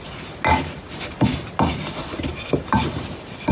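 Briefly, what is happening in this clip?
Wooden spatula stirring a dry ground spice blend in a glass measuring jug.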